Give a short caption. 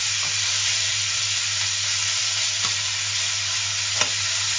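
Ground meat and chopped onions sizzling in a non-stick frying pan, stirred with a metal spoon that clicks and scrapes against the pan.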